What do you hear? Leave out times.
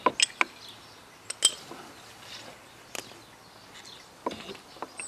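Sharp metal clicks and knocks from a motorcycle's Tokico front brake caliper and its pads being handled and refitted.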